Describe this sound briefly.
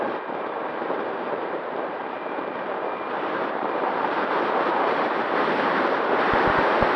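Wind rushing over an onboard camera on an E-flite Apprentice STS RC plane in flight, rising steadily in loudness as the plane gathers speed.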